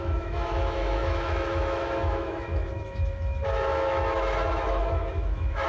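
Train horn of an approaching passenger train sounding in the distance, a chord of several steady tones blown as long blasts followed by a short one near the end, the long-long-short pattern used for a grade crossing. A steady low rumble runs underneath.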